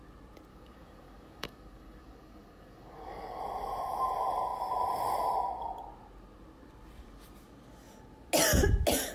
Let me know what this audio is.
I exhaled into coffee cup while feeling very spooky